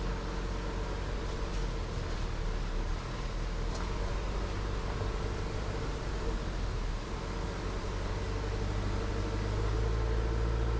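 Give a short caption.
A Jeep Renegade driving on a wet road: steady engine hum with tyre and road noise.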